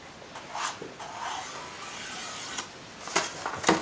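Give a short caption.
Rustling and scraping of a cut piece of plastic carton handled against paper, with scratchy strokes of a marker pen drawing a line on the plastic.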